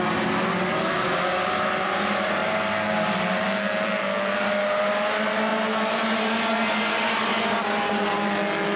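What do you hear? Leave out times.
A pack of front-wheel-drive Stinger-class race cars racing together, many engines at high revs overlapping, their pitches rising and falling as the drivers lift and get back on the throttle.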